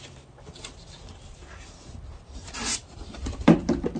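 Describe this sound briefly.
Cardboard box flaps and plastic wrapping around a subwoofer being handled, rubbing and rustling in scattered bursts.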